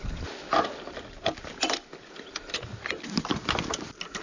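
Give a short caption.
Irregular clicks, knocks and light rattles of gear being handled, spaced unevenly.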